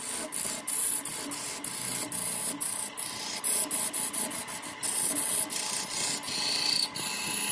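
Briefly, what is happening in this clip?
Turning tool or abrasive rasping against wood spinning on a wood lathe.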